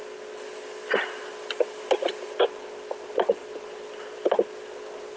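Irregular clicks of a computer mouse and keyboard, about a dozen short sharp clicks, some in quick pairs, as text is selected and copied.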